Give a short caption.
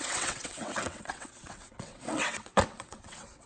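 A taped cardboard box being opened by hand: packing tape torn, cardboard flaps scraped and pulled back, and small paper-boxed aquarium test kits rustled and knocked together as they are lifted out, in a run of irregular scrapes, crinkles and taps.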